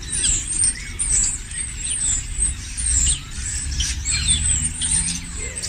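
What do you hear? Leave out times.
Outdoor spring birdsong: many small birds chirping and trilling together in a dense, high-pitched chorus.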